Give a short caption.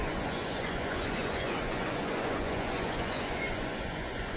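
Steady, even rushing of ocean surf, with no distinct wave breaks.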